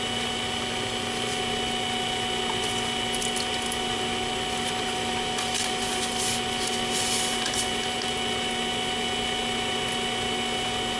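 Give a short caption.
Steady electrical hum and whine, several fixed tones held without change, with a few faint clicks.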